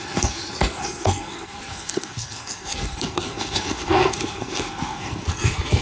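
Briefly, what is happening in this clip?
A large raw rib rack being handled and cut with a knife on a wooden board: scattered soft knocks and wet slaps of the meat, with short cutting sounds, in irregular bursts with quiet gaps.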